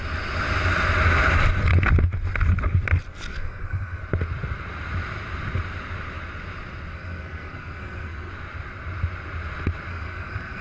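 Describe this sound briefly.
Wind rushing over the microphone during a parachute canopy descent.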